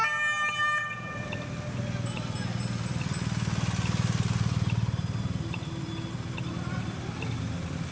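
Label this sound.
police siren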